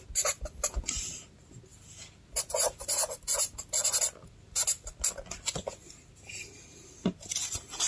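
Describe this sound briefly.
Pen writing on paper in a spiral-bound notebook, close up: soft, quick scratchy strokes one after another.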